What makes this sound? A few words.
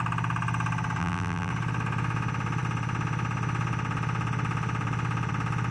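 injector test bench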